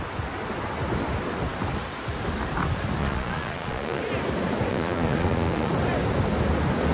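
Fast, swollen river rushing over rock shelves, a steady wash of water noise that grows a little louder about halfway through.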